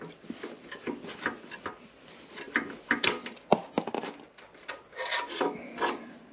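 Hand tools and metal motorcycle parts clicking, tapping and scraping in irregular knocks and rubs, with the sharpest knocks about halfway through and again near the end. This is the work of loosening the rear brake pedal bolt to free the stock footpeg's pivot pin.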